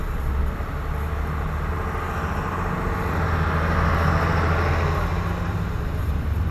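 Box truck's engine running as it drives past close by, a steady low hum with road and engine noise that swells to its loudest about three to four seconds in and then eases off.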